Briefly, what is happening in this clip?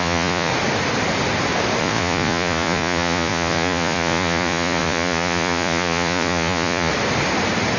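Steady rushing of a rocky mountain stream cascading over boulders.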